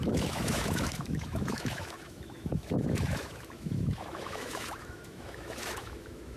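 Wind buffeting the microphone in gusts, with shallow lake water splashing and sloshing now and then. The loudest surges come in the first half.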